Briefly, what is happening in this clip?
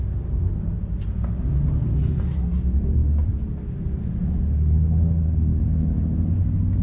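Car engine running.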